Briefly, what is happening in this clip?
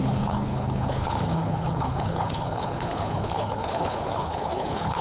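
Low sustained droning tones that step to new pitches a few times.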